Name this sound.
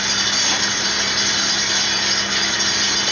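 engine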